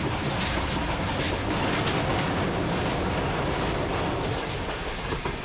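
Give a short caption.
Passenger train running along the track: a steady rumble of wheels on rail with the clickety-clack of wheels over the rail joints.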